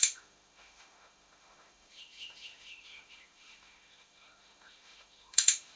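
A handheld dog-training clicker clicks twice, about five seconds apart, each a sharp double click, marking the dog's chin rest. In between, a bird gives a quick run of short chirps.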